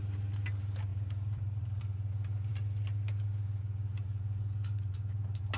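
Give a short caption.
A pickup truck's engine idling steadily.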